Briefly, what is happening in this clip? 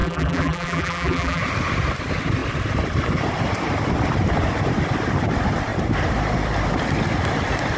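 Storm wind buffeting the microphone: a rough, fluttering rumble that rises and falls with the gusts.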